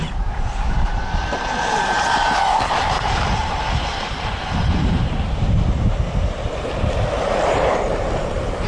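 Wind buffeting the microphone, with the whine of a 1/16-scale brushless RC truck on a speed run swelling about two and a half seconds in and again near the end.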